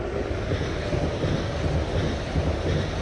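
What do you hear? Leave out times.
Electric multiple unit passing through at speed.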